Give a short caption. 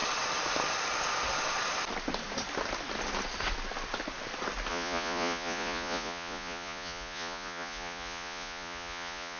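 Food sizzling and crackling in a pan: a dense hiss full of tiny pops.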